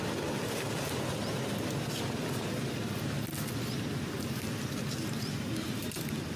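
Scattered faint crackles and clicks of dry leaves as macaques shift about on leaf litter, over a steady low background rumble.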